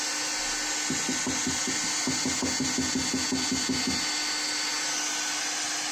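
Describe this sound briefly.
Hot air gun blowing steadily with its motor hum.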